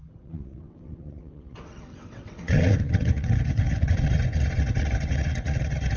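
Cadillac CTS-V's supercharged V8 started by remote start: it cranks and catches suddenly a little under three seconds in with a brief loud flare, then settles into a steady, loud idle through the exhaust.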